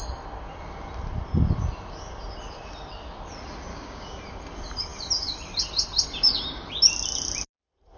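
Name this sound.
bird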